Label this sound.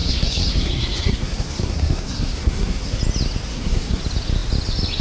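bird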